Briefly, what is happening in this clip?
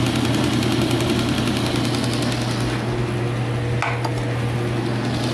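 Electric motor of a 1930s General Electric belt-drive refrigerator running and driving the compressor through a temporary link belt, with a steady hum and a fast mechanical rattle; the motor is turning the wrong way.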